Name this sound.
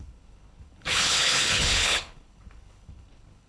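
power drill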